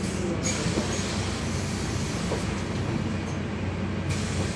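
Solaris Urbino 12 city bus heard from inside at the front, running in slow traffic: a steady engine hum with road noise.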